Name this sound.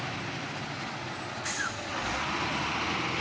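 truck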